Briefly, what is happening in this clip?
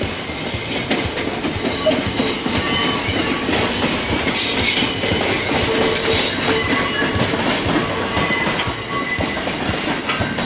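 Container flatcars being shunted by a DE11 diesel locomotive, their steel wheels squealing with many high tones and clicking over rail joints and points.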